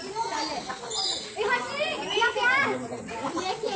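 Children's excited, high-pitched voices and chatter, rising in pitch between about one and three seconds in.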